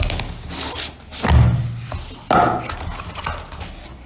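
Thin white cardboard box being opened by hand: paper flaps rustling and sliding against each other, with two sharp knocks about one and a half seconds in and again a second later.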